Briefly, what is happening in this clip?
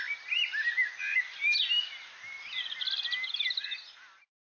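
A small bird chirping and whistling.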